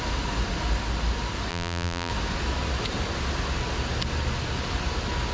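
Steady road traffic noise, a low rumble under an even hiss, with a faint steady whine. A single sharp click comes about three and a half seconds in.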